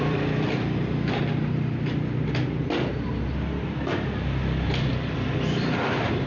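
Scattered sharp clicks and taps from hand work on a sign panel, the loudest about two and a half seconds in, with a longer scraping rustle near the end, over a steady low machine hum.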